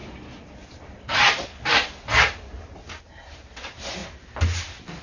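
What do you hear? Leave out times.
Hands squeezing water out of a wet Maltese's coat in a bathtub.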